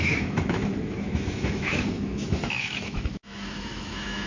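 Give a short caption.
Automatic shrink-wrapping machinery. For the first stretch, plastic cups clatter and knock as they are handled at the film-wrapping section. After a sudden cut, the machines run with a steady hum and faint, regular ticking.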